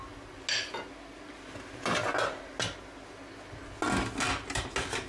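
Metal clanks and knocks as the lid of a Fagor stainless steel pressure cooker is fitted onto the pot. A few separate knocks come first, then a quick run of them about three and a half seconds in.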